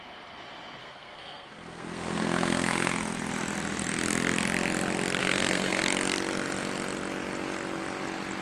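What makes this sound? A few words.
jet engine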